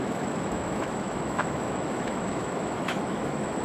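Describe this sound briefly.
Steady rush of a flowing stream.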